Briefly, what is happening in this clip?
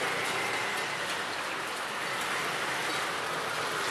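Hot oil sizzling steadily as food fries, with a few sharp pops.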